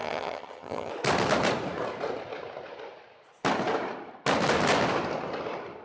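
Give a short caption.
Aerial firework shells bursting one after another, each loud bang trailing off in a long rolling echo, some coming two or three in quick succession.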